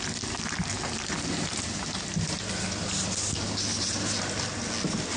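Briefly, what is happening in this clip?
German Shepherd puppies of weaning age eating mushy food from a stainless-steel puppy pan: a steady stream of wet lapping, smacking and small clicks.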